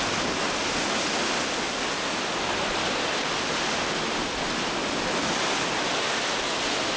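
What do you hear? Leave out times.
Rough surf breaking and washing, a steady rushing noise with wind on the microphone.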